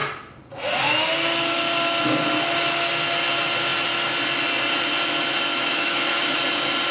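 Black & Decker 7.2-volt wet/dry Dustbuster handheld vacuum switched on, its small motor whining up to speed about half a second in and then running steadily with a rush of air as the nozzle sucks water from a sink.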